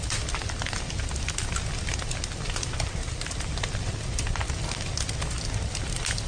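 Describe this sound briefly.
Wood fire crackling in a fireplace: a steady low rumble of flames with scattered sharp pops.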